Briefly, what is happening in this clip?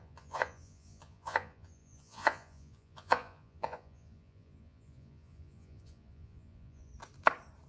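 Kitchen knife cutting an onion on a wooden cutting board.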